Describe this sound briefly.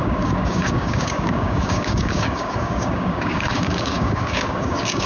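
Paper rustling with irregular light clicks and scrapes as gloved hands lift paper-wrapped card packets out of a metal tin, over a steady background hum.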